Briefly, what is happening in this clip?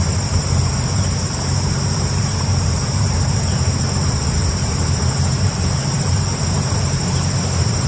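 Steady chorus of crickets trilling continuously at two high pitches, over a low, even rumble.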